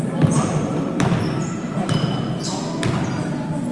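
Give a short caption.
Basketball bouncing on a hardwood gym floor in play, a run of sharp impacts throughout, echoing in a large gym, with players' voices calling out.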